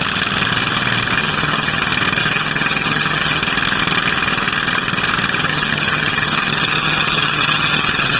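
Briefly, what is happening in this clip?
Riding lawn mower's small engine running steadily, heard close up from just behind and above the hood.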